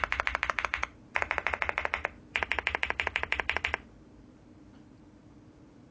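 Typing on a Leobog Hi75 mechanical keyboard with HMX Violet switches, a PC plate and PBT keycaps: quick runs of key clacks with short pauses between them. The typing stops about three and a half seconds in, leaving faint room tone.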